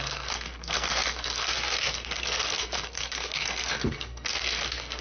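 Plastic cookie-dough package crinkling and rustling as it is handled and pulled open, with one short thump about four seconds in.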